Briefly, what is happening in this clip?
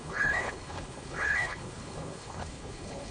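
Hooded crows cawing: three separate caws.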